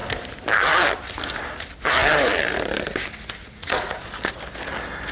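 The two halves of a large molded-plastic zipper, with no slider on it, being pulled apart by hand. The teeth unmesh in a few short bursts, with canvas tape rustling between them.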